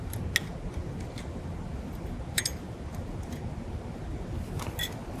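A few light metallic clicks as the wire stay and washers are handled on the axle end of a Brompton folding bike's front hub, over a low steady background noise.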